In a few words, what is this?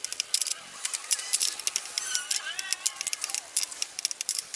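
workshop handling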